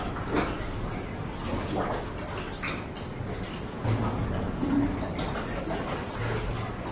Found this little blow hole in the sea cave systems near the shipwreck of Edro III. There were two fissures to "post" microphones through. This selection is a short segment extracted from a 75 minute recording. I suspended 2 Brady (Primo capsule) mics to within 50 cm of the water surface recording to Olympus LS11. I was entranced by the immediate and immersive experience. The resonance and reverberation within the cave, the subtle and gentle rhythms and splashings with the pedal note of the waves breaking just along the coast. A beautiful location, we sunbathed (17C!) and enjoyed a shimmering, calm sea in that inexplicable winter sunlight.